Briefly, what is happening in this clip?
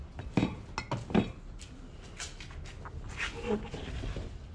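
Glass dishes and glassware clinking and knocking against each other as pieces are handled and set down on a table: a scatter of sharp, separate clinks.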